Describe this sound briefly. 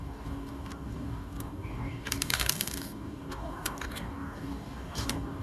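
Small screwdriver and screws clicking and tapping against a laptop's metal heatsink and fan as they are unscrewed and lifted out, in scattered sharp ticks.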